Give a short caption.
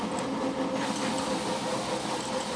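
Metal lathe running with a steady hum while its tool bores and cuts an internal thread in a steel hydraulic cylinder barrel.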